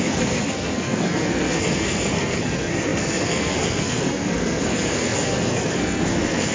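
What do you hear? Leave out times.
Freight train cars (boxcars, tank cars and covered hoppers) rolling past at close range, their steel wheels running steadily on the rails, with a thin steady high tone over the wheel noise.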